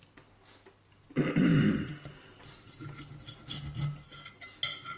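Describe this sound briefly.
Knife and fork clicking and scraping on a plate while eating, in scattered short clicks.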